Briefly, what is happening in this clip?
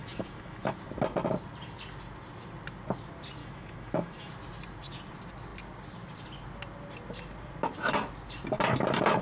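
Clicks, taps and rattles of a fuel pump motor, its plastic bracket and wires being handled and fitted together by hand, coming in irregular bunches.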